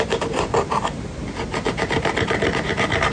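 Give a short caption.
Metal-tipped tool scraping pressed powder eyeshadow out of the pans of a plastic palette: faint runs of quick rasping strokes, about five of them, with short pauses between.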